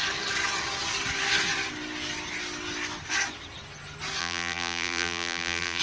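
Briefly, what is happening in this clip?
Union Pacific 844, a 4-8-4 steam locomotive, and its passenger train running at a distance.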